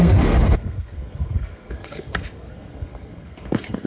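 Wind noise on the microphone and a person's voice, cut off abruptly under a second in; then near quiet with a few faint clicks and one sharper tap near the end.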